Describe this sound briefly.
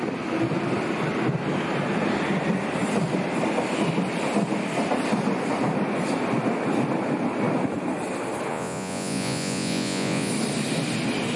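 Berlin U-Bahn F-type underground train pulling out of the station, its steady running noise and wheel clatter on the track filling the tiled hall.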